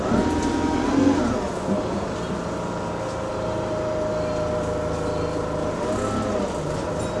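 Go-Ahead London SE62 single-deck bus's engine moaning, heard from inside the saloon while under way. Its pitch rises and falls about half a second in and again around five and a half seconds in, holding steady between. A short high tone sounds near the end.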